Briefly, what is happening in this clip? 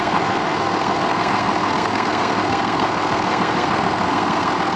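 John Deere 6510 tractor's diesel engine running steadily while the freshly resealed steering cylinder is worked and checked for leaks.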